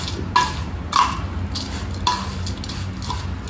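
Metal spoon stirring a dry stuffing of sev, chopped onion, tomato and coriander in a stainless steel bowl, scraping through the mix and clinking against the bowl's side about five times.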